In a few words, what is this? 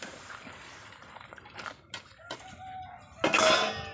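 animal call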